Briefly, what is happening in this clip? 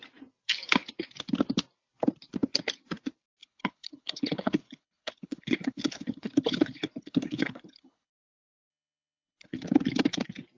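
Typing on a computer keyboard.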